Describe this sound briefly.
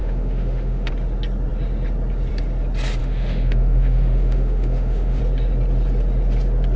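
Steady low hum of an idling car heard inside the cabin, with faint chewing of a fried chicken sandwich.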